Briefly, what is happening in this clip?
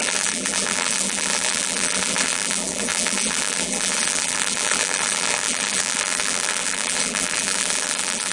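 Electric arc welding on steel.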